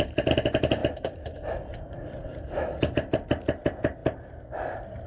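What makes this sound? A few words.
airsoft gun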